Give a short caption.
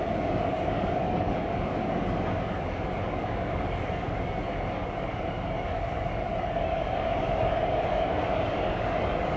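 Bombardier metro train running between stations, heard from inside the carriage: a steady rumble of wheels on rail with a continuous whine that drifts slightly in pitch.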